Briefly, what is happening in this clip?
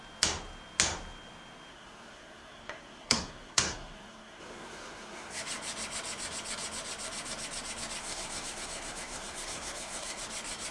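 Sharp taps on a wooden block held on top of a wooden handle, driving the handle down onto the tang of a forged curved drawknife clamped in a vise.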